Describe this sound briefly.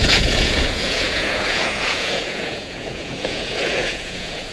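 Skis scraping and carving over packed early-season snow, the hiss swelling and easing with the turns, with wind rushing over the helmet camera's microphone.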